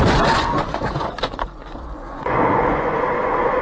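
Car collision heard from inside the dash-cam car: a sudden loud crash with a heavy low bang just under half a second in, followed by a few sharp knocks. About two and a half seconds in, this gives way to the steady road and engine noise of a car driving.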